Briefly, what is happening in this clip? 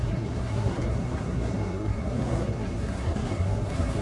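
Freight train of enclosed autorack cars rolling past, a steady rumble of steel wheels on the rails.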